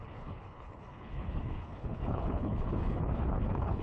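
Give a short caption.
Airflow buffeting the microphone of a camera worn by a paraglider pilot in flight, rising and falling.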